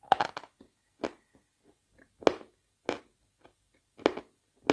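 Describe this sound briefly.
Natural edible chalk (Svetogorye chalk chunks) being chewed.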